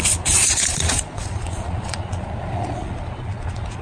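Paper invoice rustling and crinkling as it is handled, loudest in the first second, then a faint steady low hum with a few small clicks.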